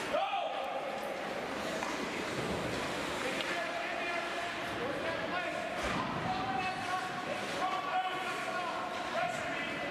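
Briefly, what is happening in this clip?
Sounds of an ice hockey game in an arena: indistinct voices calling out throughout, with sharp knocks and slams of sticks and puck against the ice and boards.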